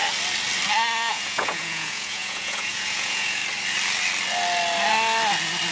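Sheep bleating in a pen: a short call about half a second in, a longer one a little past halfway, and another starting at the very end, over a steady mechanical hum.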